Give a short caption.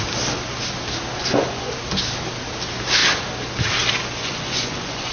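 Trading cards being handled and slid across a cloth playmat: soft scattered rustles and light clicks.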